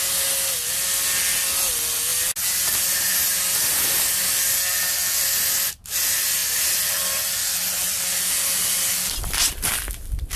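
Battery-powered handheld tool driving a steel rod tipped with a car brake pad backing plate, chipping and scraping ice off paving: a steady harsh scraping hiss over a faint motor hum, cut off briefly twice. Near the end the tool stops and a few irregular knocks and clicks follow.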